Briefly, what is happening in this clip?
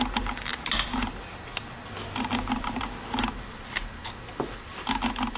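Scattered small clicks, taps and knocks of a screwdriver and metal and plastic carburettor parts as a 50cc scooter carburettor is worked loose and handled, with a few sharper knocks among them.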